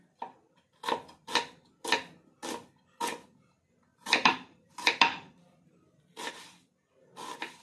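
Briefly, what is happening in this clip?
Kitchen knife chopping onion on a wooden chopping board.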